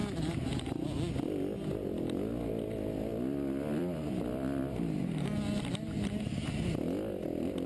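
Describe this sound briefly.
Motocross bike engine heard up close from on board, loud, revving up and dropping back again and again as the rider works the throttle around the track.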